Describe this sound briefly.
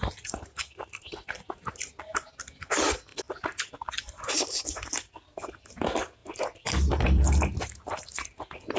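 Close-miked chewing, lip smacking and wet mouth clicks of a person eating chicken roast and rice by hand, in quick irregular bursts.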